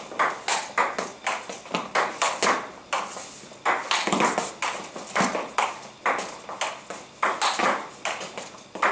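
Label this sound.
table tennis ball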